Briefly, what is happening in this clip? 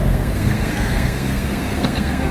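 Road traffic: a steady low rumble of vehicles moving along the street, with general street noise over it.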